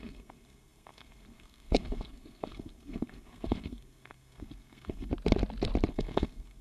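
Motobecane Fantom Cross gravel bike rolling over rough rock and loose gravel: irregular crunches, knocks and rattles as the tyres hit stones and the bike and its seat-post camera jolt, with a sharp knock about two seconds in and a dense run of them from about five seconds on.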